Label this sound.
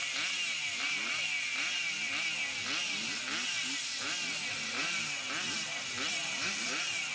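motorcycle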